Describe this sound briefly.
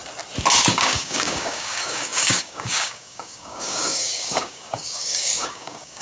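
A carbon steel whittling knife being handled and worked on a sharpening stone: quiet rubbing and short scrapes.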